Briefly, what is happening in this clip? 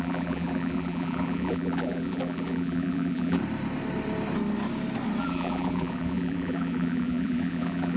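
JCB 3CX backhoe loader's diesel engine running steadily while the backhoe digs soil.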